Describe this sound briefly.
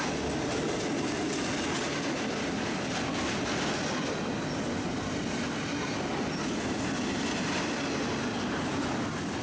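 Double-stack container well cars of a CSX intermodal freight train rolling past at speed close by, a steady, unbroken noise of steel wheels running on the rails.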